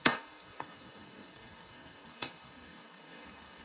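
Two sharp mechanical clicks about two seconds apart, the first much louder, from the control mechanism of a Sharp RD-426U cassette recorder as it is switched into play.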